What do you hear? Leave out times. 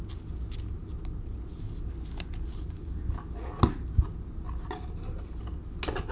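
Trading cards and their cellophane pack wrappers being handled.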